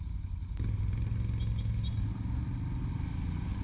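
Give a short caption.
Quad bike (ATV) engine running under way on a paved road, heard from the rider's own machine.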